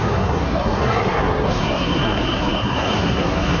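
Steady street traffic passing close by, cars and engines with tyre noise, and a high steady tone that comes in about halfway through and holds for about two seconds.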